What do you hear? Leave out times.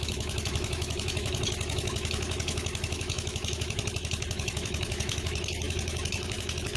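Diesel farm tractor engine running steadily, hauling a trolley heavily loaded with earth.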